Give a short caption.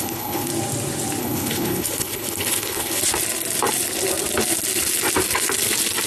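Chopped nuts, melon seeds, raisins and grated coconut sizzling as they fry in a non-stick pan, stirred so that pieces click and knock against the pan.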